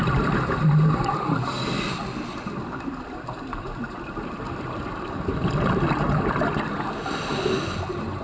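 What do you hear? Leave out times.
Scuba diver breathing through a regulator underwater.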